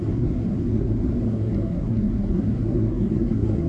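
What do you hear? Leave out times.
Boeing 767-300 airliner heard from inside the passenger cabin: a steady, loud drone of engines and airflow with a constant hum in it.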